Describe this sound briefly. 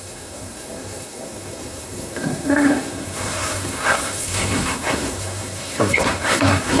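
Spatula pressing and scraping over a dosa and its corn filling on a hot pan.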